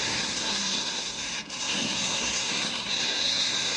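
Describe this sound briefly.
Scraper cutting a wood blank spinning on a lathe.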